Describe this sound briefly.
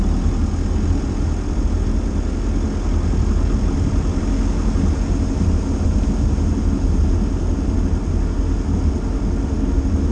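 Dacia Duster driving.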